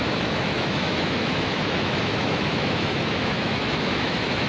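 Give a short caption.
Steady rush of fast-flowing water, a torrent of floodwater.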